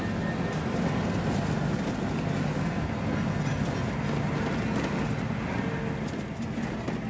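A bus's diesel engine running steadily while under way, with a low hum and road noise.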